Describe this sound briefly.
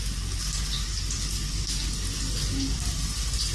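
Okra pieces shallow-frying in hot oil: a steady sizzle with many scattered crackles and pops. Now and then a spatula moves the pieces in the pan.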